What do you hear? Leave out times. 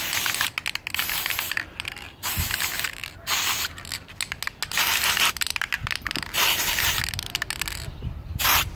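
Aerosol can of silver chrome spray paint hissing in short bursts, stopping and starting many times, as a brake caliper is coated.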